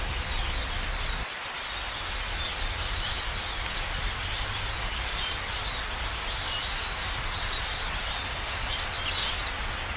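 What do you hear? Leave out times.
Woodland ambience: a steady hiss over a low rumble, with faint scattered bird chirps and two short, sharp high ticks.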